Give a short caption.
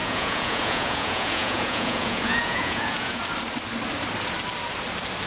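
Rain falling steadily on a paved street and sidewalk, a dense, even hiss.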